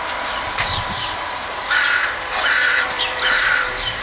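Eurasian magpie calling: three harsh, rasping chatter notes about two-thirds of a second apart, beginning about two seconds in.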